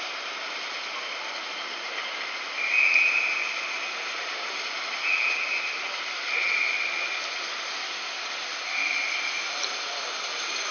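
LNER Class A4 steam locomotive and its train coming slowly into the platform: five brief high squeals from the wheels, each about half a second, over a steady rushing noise.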